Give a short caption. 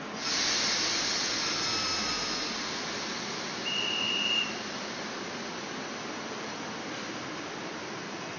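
Train standing at a platform, its EP07 electric locomotive beside it.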